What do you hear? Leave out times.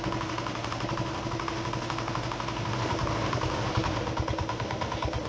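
Outrigger fishing boat's (bangka's) engine running with a rapid, even pulse.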